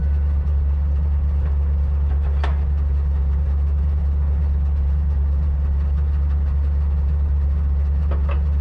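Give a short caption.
Log truck's engine idling steadily, with a few sharp metal clanks as the side loader's arms are handled.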